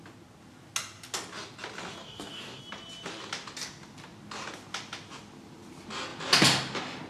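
A wooden apartment door and its latch and lock being worked: a run of clicks, knocks and rattles, with a brief high squeak, as the door is shut. Near the end comes one louder, sudden sound.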